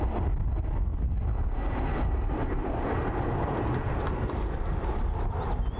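Steady rumble and faint high whine of a VH-60 White Hawk helicopter's turbine engines and rotor, with heavy wind buffeting the microphone.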